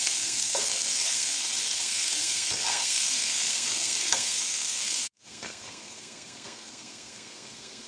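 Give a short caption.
Collard greens sizzling as they fry in a pan, with a utensil stirring them and small clinks now and then. The sizzle is loud.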